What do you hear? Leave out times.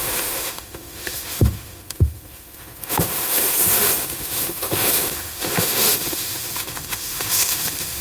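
Woven plastic sack crinkling and rustling as newborn kittens squirm on it and a hand handles them, with scattered small taps.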